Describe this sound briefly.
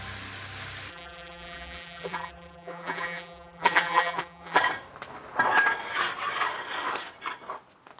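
Hatchet splitting kindling on a chopping block.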